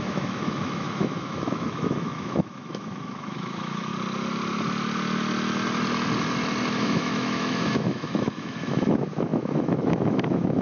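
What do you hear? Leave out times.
Motorcycle engine heard from a handlebar-mounted camera.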